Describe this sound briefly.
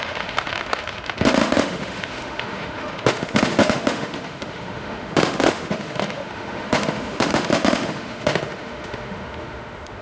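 Aerial firework shells bursting in a display.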